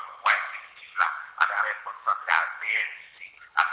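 Speech only: a person talking continuously in a thin voice with no low tones.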